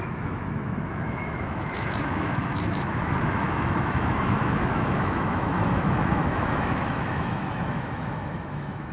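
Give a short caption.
Dual-carriageway road traffic.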